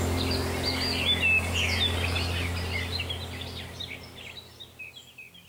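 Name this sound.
bird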